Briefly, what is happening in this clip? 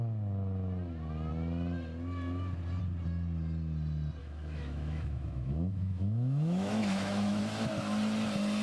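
Honda's 1.85-litre 16-valve engine held at high revs in a burnout, the spinning tyres squealing on the asphalt.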